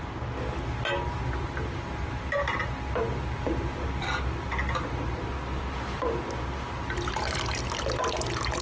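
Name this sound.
simmering sauce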